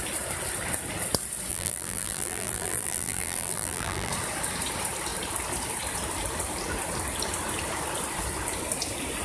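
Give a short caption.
Heavy rain pouring down in a thunderstorm: a steady hiss of rain with water running off, and a few sharp drip taps now and then.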